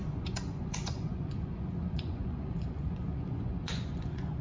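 Crab leg shells cracking and snapping in the hands: a string of sharp, irregular clicks, the loudest about four seconds in, over a low steady hum.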